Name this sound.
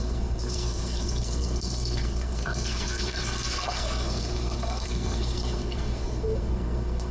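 pouring water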